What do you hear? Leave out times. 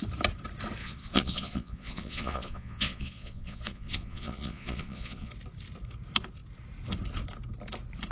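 Plastic connectors and loose wires of a Rostra cruise-control wiring harness being handled and plugged together at the accelerator pedal: many small irregular clicks, taps and rustles over a faint steady hum.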